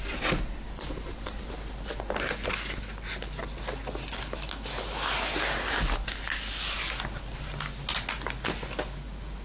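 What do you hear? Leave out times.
Clear plastic record sleeve crinkling and rustling as a picture-disc vinyl record is handled and slid out of it, with a few sharp clicks.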